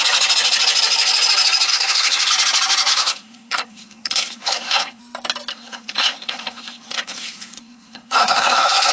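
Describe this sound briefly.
Hand crosscut saw, a Disston #12, cutting through a pine board in two sped-up runs of rapid strokes, with scattered knocks and clatter of wood and tools being handled between and after them.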